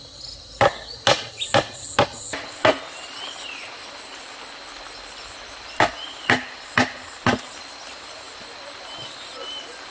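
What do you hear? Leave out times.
A steel blade chopping and being knocked into bamboo poles.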